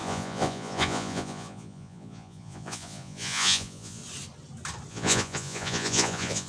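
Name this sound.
washing machine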